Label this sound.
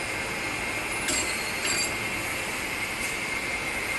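cutting machine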